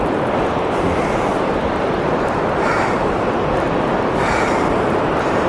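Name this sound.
wind and surf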